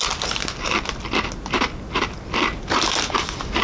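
A person biting into and chewing a thick crinkle-cut potato crisp: a sharp crunch at the first bite, then a run of crunches, heaviest about three seconds in.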